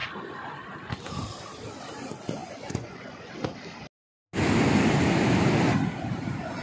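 Ambika River running fast over rock ledges in muddy rapids: a steady rush of water. The sound cuts out for a moment about three and a half seconds in, then comes back louder for a second or so.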